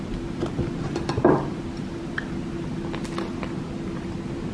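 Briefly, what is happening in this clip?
A knife cutting through a crusty pretzel on a board: crackling crunches of the crust and knocks of the blade on the board, with a few clinks of dishes.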